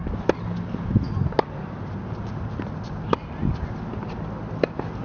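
Tennis balls being struck by rackets and bouncing on a hard court: about five sharp pops spaced one to one and a half seconds apart, as in a baseline rally.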